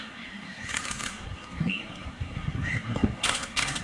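Common crane chick peeping in short, high chirps, among several brief loud bursts of noise.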